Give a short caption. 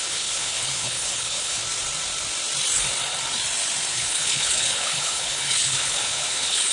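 Dyson hair dryer with its comb attachment blowing steadily on a high setting while hair is dried, an even rushing hiss with a faint high whine.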